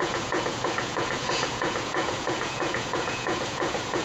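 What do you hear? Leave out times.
Model hot air engine running steadily, its moving parts making a quiet, rapid, even ticking clatter with each turn of the flywheel.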